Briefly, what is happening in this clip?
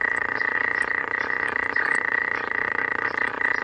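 Guild AA5 tube radio's speaker putting out a steady, harsh buzzing tone with a strong high whine: a faulty set, its symptom likened to an instrument for a punk noise band.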